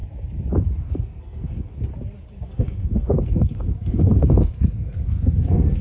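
Wind buffeting the microphone: a low rumble in uneven gusts that grows louder through the second half.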